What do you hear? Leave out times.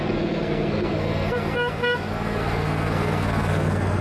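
Horn of a 7.5-inch-gauge riding-scale diesel-outline locomotive: two short toots.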